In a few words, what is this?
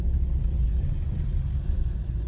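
car engine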